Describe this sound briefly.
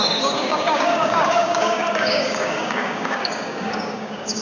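Indoor basketball game in a large echoing hall: players shouting and calling to each other, and the ball bouncing on the wooden floor.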